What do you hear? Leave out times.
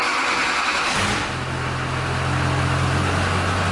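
LB7 Duramax 6.6-litre V8 turbodiesel, fitted with new 65% over SAC injectors, being started: a short burst of cranking.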